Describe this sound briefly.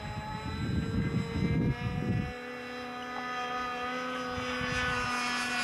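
Electric motor and propeller of an RC model Zivko Edge 540 whining steadily as it flies in on its landing approach.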